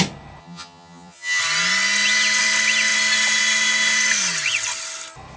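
Small CNC-controlled metal lathe taking a light turning pass to remove burrs from a freshly engraved workpiece. The spindle motor spins up to speed, runs steadily and winds down near the end, with short rising-and-falling whines from the feed motors and a high hiss over the top.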